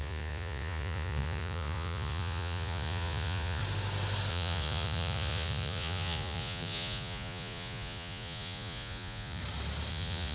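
A tractor mowing grass, its engine heard from a distance as a steady low drone. The drone fades about two-thirds of the way through and comes back near the end.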